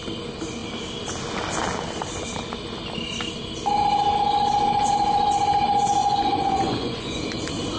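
A screech-owl gives one long call at a steady, fairly low pitch, lasting about three seconds from about four seconds in and dipping slightly as it ends. Under it runs a night chorus of insects, with a high buzzing that pulses about twice a second.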